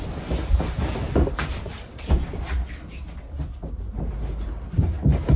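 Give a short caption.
Scattered knocks, thumps and rustling of people moving about and dressing in a small room.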